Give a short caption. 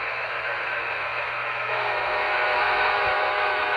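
Model train running along its track, carrying the camera: a steady whir and rattle of the motor and wheels.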